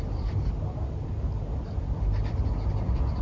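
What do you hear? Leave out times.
Fine-tip pen faintly scratching across sketchbook paper as a handwritten signature is written.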